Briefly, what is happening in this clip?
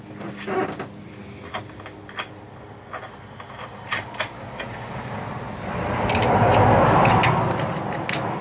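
Hand ratchet clicking as the 13 mm nuts on top of the front strut mount are tightened.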